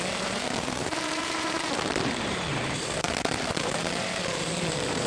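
Brushless motors and 5-inch three-blade props of an FPV racing quadcopter whining, their pitch wavering up and down with the throttle, over a heavy hiss. The pitch falls about two seconds in and climbs back, a throttle chop and punch.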